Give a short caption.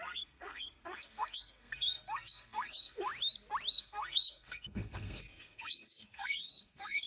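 Guinea pig wheeking, the excited squealing call typical of a guinea pig expecting food.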